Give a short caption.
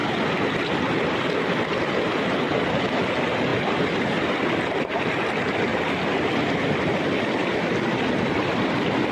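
Shallow river rushing over stones and gravel: a loud, steady rush of water.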